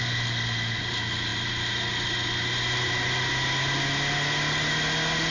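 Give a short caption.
Formula Ford race car's four-cylinder engine heard on board at speed. The note sags and falls under braking.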